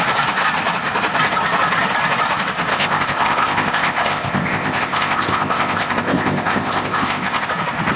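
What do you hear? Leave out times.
Bulleid West Country class steam locomotive and its train of coaches passing close by: exhaust and hiss from the engine and clatter of wheels over the rail joints.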